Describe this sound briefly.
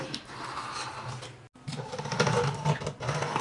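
The plastic nozzle of a Lysol Cling & Fresh toilet bowl cleaner bottle scraping along shower tile grout as gel is squeezed out.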